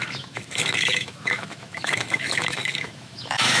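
Irregular plastic clicks and rattling from a homemade PVC reel for electric fence rope being turned and handled, with a short run of faster clicking about a second in. A steady hiss comes in near the end.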